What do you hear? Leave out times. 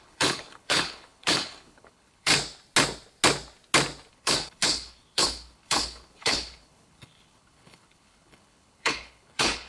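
A wooden stake being hammered.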